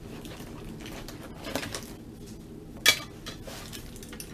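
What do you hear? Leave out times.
Scattered sharp clicks and knocks of plastic printer parts being handled and worked with a screwdriver during disassembly of a Kyocera printer.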